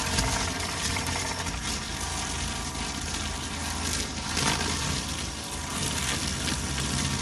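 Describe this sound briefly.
String trimmer running steadily as it cuts through tall grass and weeds, its motor note holding fairly even.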